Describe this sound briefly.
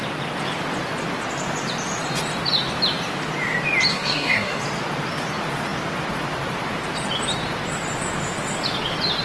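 Outdoor country ambience.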